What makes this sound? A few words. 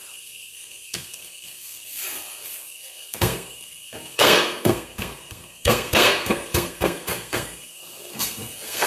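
steel panel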